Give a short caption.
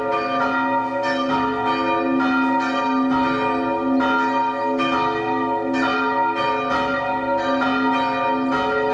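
Two church bells rung by hand with ropes, swinging and striking repeatedly with long ringing tones, the call to evening service.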